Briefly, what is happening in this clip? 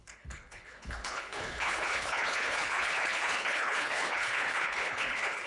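Audience applause that swells as a young pianist comes on stage and bows.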